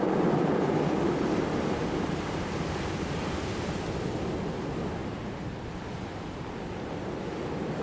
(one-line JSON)
{"title": "達仁溪橋, Nantian, Daren Township - the waves", "date": "2018-03-23 11:18:00", "description": "Sound of the waves, Rolling stones\nZoom H2n MS +XY", "latitude": "22.26", "longitude": "120.89", "altitude": "5", "timezone": "Asia/Taipei"}